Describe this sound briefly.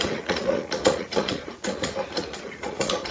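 Quick clicking and rattling from the clock mechanism of a 1959 General Electric C-435A tube clock radio as its setting knob is turned and the hands spin round.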